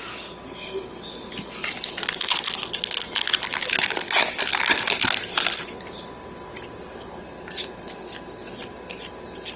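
Trading cards and their foil pack wrapper being handled: a dense flurry of crinkling and crackling for a few seconds, then a few light, separate clicks as the cards are flipped through one by one.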